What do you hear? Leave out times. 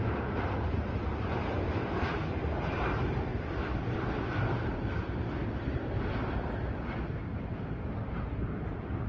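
British Airways Boeing 777's twin jet engines at takeoff power as it climbs out.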